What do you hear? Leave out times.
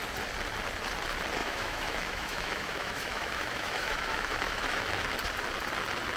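Heavy rain falling steadily.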